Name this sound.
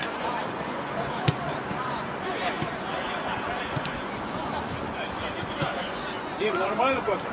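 whistle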